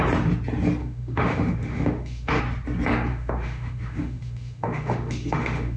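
Pencil scratching on paper in quick, irregular drawing strokes, faint. The strokes come in short bursts as small hearts are drawn rapidly, many over ones already drawn.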